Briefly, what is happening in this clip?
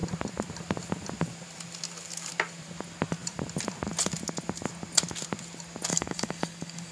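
Wooden rolling pin rolled back and forth over dough in a plastic zipper bag on a bamboo cutting board.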